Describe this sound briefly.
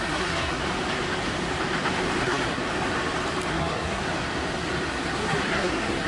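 Norfolk Southern freight train of empty intermodal cars rolling past at speed: a steady, loud rumble and rattle of steel wheels on rail.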